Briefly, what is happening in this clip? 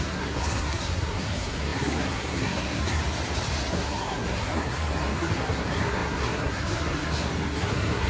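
Freight train rolling by: a steady low rumble of rail cars on the track, with a few scattered clicks.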